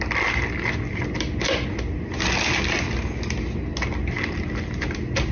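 Shredded lettuce being scooped and dropped into a compartment container, with light rustling and scattered small clicks, a sharper click about one and a half seconds in.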